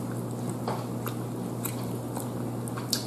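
A person faintly chewing a fried chicken wing, with a few soft mouth clicks scattered through, over a steady low hum.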